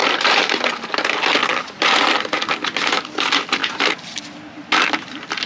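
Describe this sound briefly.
Rummaging through a van's drawer of tools and small packaged parts.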